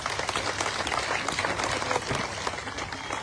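A large crowd applauding, many hands clapping at once, dying away toward the end.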